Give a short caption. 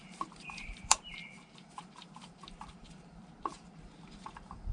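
Small metallic clicks and taps of a screwdriver and ignition parts as a new condenser is fitted and screwed down on a MerCruiser engine's points distributor.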